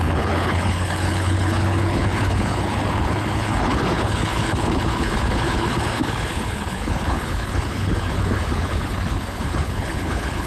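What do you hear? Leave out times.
Road traffic heard from a vehicle moving along a busy city road, with the engines of motorcycles, buses and cars making a continuous noise.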